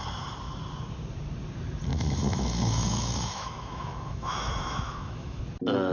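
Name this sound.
snoring person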